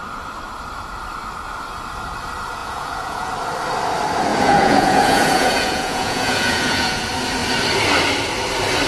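Swiss Federal Railways electric passenger train passing close by: its rolling noise grows louder to a peak about halfway through, with a high steady whine over it.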